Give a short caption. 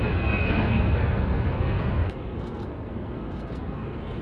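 Jet airliner taking off.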